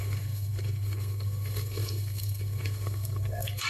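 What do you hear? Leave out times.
Silicone spatula folding meringue into batter in a stainless steel bowl: soft squishing and scraping with faint ticks, over a steady low hum.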